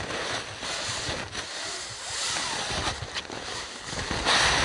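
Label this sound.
wind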